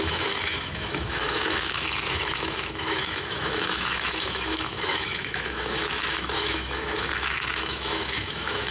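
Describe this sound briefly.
Hands squeezing a mass of green noodle-like slime strands, a dense continuous crackling squish.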